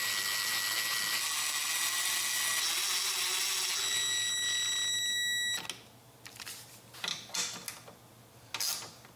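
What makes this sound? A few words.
cordless drill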